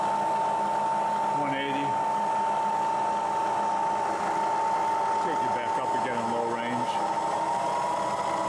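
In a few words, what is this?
milling machine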